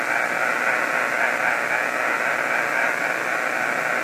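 Steady harsh static from a Kenwood HF transceiver's speaker tuned to AM at 10.195 MHz: power line noise swamping the band. The audio cuts out briefly near the end.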